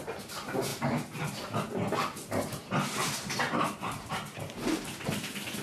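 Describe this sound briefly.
Plastic shampoo bottle squeezed hard with a rubber balloon stretched over its nozzle, spluttering and squelching irregularly as air and only a little shampoo are forced into the balloon.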